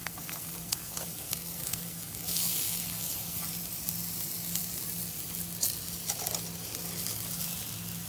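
Marinated meat sizzling on a small charcoal hibachi grill's wire grate as it is turned with metal tongs. The sizzle flares up loudly about two and a half seconds in and again near the end, with a few light clicks of the tongs early on. A steady low hum runs underneath.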